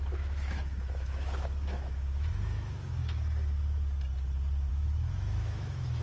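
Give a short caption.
Jeep Wrangler TJ engine running at low revs as it crawls over boulders. A steady low rumble eases off briefly a few times.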